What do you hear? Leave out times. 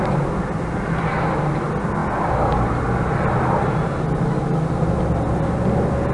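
Mercedes-Benz Conecto city bus driving at steady speed, heard from the driver's cab: a steady engine drone with tyre and road noise, swelling briefly a couple of times.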